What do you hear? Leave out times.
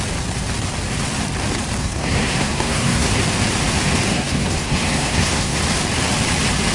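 Electrical Shock ground fountain firework spraying sparks with a steady hiss.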